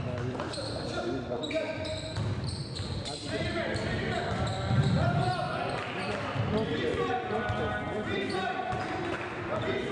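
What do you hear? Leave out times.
A basketball bouncing on a hardwood gym floor during play, repeated dribbles, over a constant babble of voices in a large hall.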